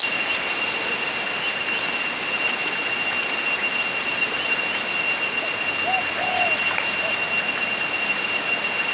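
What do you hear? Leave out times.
Forest ambience dominated by a steady, high-pitched insect drone holding two pitches. A few faint short calls come through now and then.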